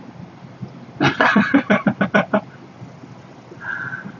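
A man laughing in a quick run of about eight short bursts, followed near the end by a faint brief hum.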